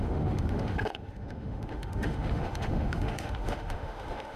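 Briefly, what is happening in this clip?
Footsteps running over a forest floor, twigs snapping and crunching underfoot.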